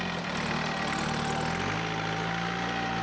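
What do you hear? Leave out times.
Off-road vehicle's engine working hard, its pitch rising and falling several times as the throttle is opened and eased.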